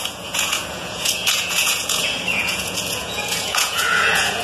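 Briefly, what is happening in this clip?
Dried red chillies being handled and dropped into a steel grinder jar of whole spices: scattered light, crisp clicks and crackles.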